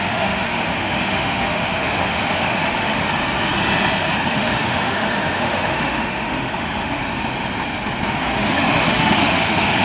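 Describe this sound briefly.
Tatra 148 fire truck's air-cooled V8 diesel engine running steadily as the truck works down a dirt slope, growing louder as it comes close.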